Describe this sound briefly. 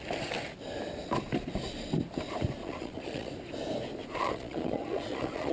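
Irregular knocks and rubber scraping as a dirt bike's knobby rear tire and spoked rim are handled and worked over on concrete while the tire is being fitted, with a few sharper knocks among the rustling.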